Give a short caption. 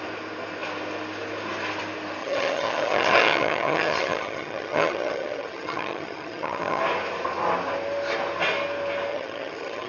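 Komatsu tracked excavator working at demolition.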